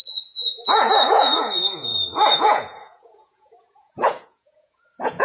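A dog barking in bursts: a run of barks about half a second in lasting some two seconds, a single short bark near the middle, and another loud run starting near the end. A long, steady, high whistle-like tone sounds under the first run of barks and stops shortly after it.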